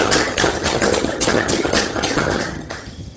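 A small group applauding with their hands, dying away a little past two and a half seconds in.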